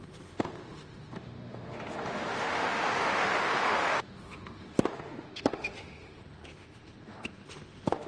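Tennis ball hit by rackets in rallies: sharp single strikes about a second apart. In the middle, crowd applause swells for a couple of seconds and cuts off suddenly, and then another rally of racket hits follows.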